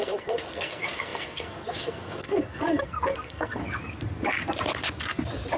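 Chickens clucking in a string of short calls, bunched between two and a half and three and a half seconds in, over scattered light clicks and rustles.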